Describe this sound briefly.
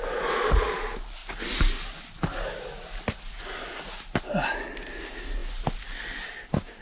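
A hiker breathing hard on a steep climb.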